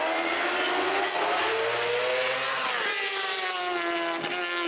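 1000 cc four-stroke Superbike racing motorcycles at full throttle, the engine note climbing as they accelerate, then dropping about three seconds in as they pass and pull away, with a short sharp crack near the end.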